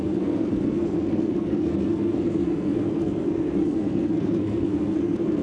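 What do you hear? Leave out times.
Steady drone inside the cabin of a Boeing 737-800 climbing out after take-off, from its CFM56-7B turbofan engines, with a strong even low hum.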